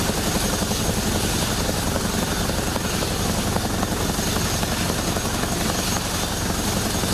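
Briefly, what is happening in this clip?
Boeing CH-47 Chinook with its twin Lycoming T55 turboshaft engines running and tandem rotors turning: a loud, steady rotor beat with a thin high turbine whine over it.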